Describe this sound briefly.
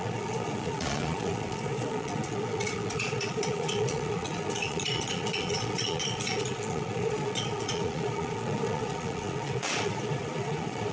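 Cooking at a gas stove: a steady kitchen hum with scattered light clicks.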